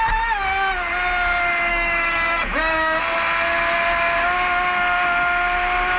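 R/C speedboat's motor whining at high pitch. The pitch falls in steps as the throttle is eased, dips sharply and recovers about two seconds in, then climbs quickly again near the end as the throttle is opened.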